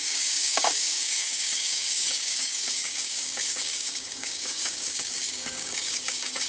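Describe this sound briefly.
Glutinous rice and Chinese sausage sizzling in a steel wok as a metal spatula stirs and tosses it.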